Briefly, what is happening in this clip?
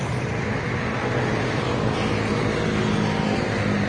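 Road traffic going by steadily, with cars sweeping past one after another.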